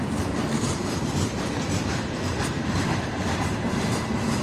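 Freight cars of a passing CN manifest train, lumber-loaded centerbeam flatcars and then gondolas, rolling by at close range. The steel wheels make a steady loud rumble with a quick run of sharp clicks and clacks on the rails.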